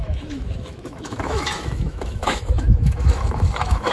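Lumps of coal scraping and clattering as they are scooped from a coal heap with a metal hand shovel, with sharper rattles about one and a half and two and a half seconds in.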